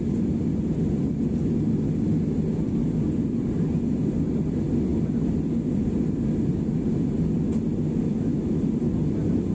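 Steady, deep cabin noise of a jet airliner in flight: engine and airflow noise heard through the fuselage.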